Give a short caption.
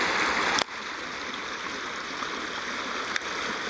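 Steady rush of flowing water.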